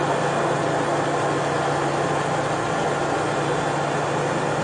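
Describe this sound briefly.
GE H80 turboprop engine of a DeHavilland Turbine Otter running steadily at low power, heard from inside the cockpit.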